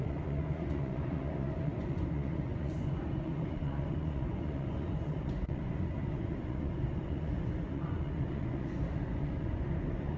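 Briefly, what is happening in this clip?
Cabin noise of a Downtown Line C951 metro train running.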